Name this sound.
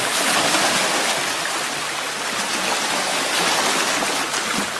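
waves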